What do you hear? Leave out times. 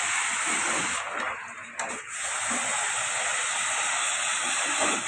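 Pressure-washer jet hissing as it sprays water over the plastic front panel and grille of a split AC indoor unit.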